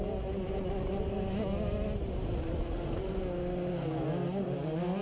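Racing kart engine running at high revs, heard from onboard the kart, its pitch wavering through the corners and dipping briefly around three and a half to four and a half seconds in before climbing again.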